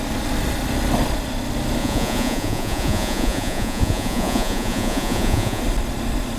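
BMW G 310 GS's single-cylinder engine running steadily as the bike is ridden along a dirt road, with wind rushing over the handlebar-mounted microphone.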